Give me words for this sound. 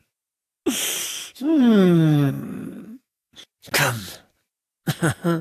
AS012949 excitement
voice of user AS012949
provocation, male, incitation, voice, wordless, instigation, incitement, human, man, excitement, vocal